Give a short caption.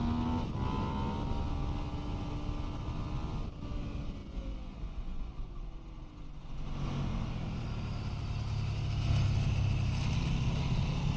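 Ducati 999 V-twin engine running hard on track, heard from onboard over a steady rush of wind.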